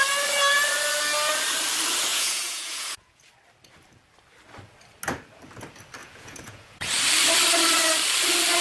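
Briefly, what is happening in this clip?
A power tool cutting wood: a loud motor whine over a hiss of cutting.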